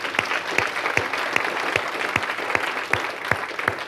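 A congregation clapping in praise, with one man's claps close by standing out sharp and even, about two and a half a second.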